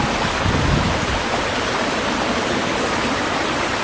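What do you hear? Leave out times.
Steady rushing of flowing water, like a stream.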